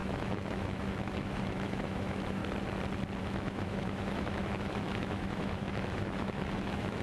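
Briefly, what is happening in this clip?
DJI Phantom 2 quadcopter's four electric motors and propellers buzzing steadily as it hovers, heard from on board: a constant hum with a rush of air noise over it.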